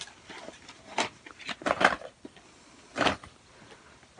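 Small cardboard makeup boxes being handled and packed into a zippered cosmetic bag: about five short scuffs and rustles, spread a second or so apart.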